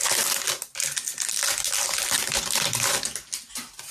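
Foil Pokémon booster pack wrapper crinkling as it is opened and handled by hand; the crackling fades out near the end.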